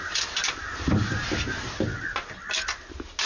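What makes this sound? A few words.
crow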